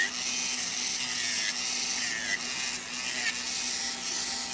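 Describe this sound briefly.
Electric nail drill with a coarse barrel bit filing down an artificial nail: a steady motor hum under a gritty grinding that comes and goes in short passes.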